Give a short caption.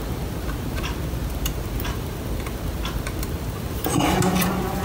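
Small plastic model-kit parts being handled and pressed together by hand.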